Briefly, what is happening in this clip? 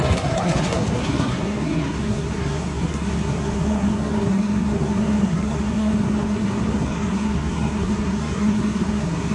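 Bulldozer's diesel engine running, heard from inside the cab.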